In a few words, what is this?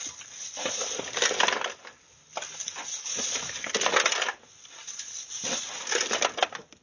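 sand sieve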